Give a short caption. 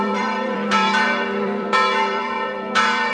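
Church bells pealing.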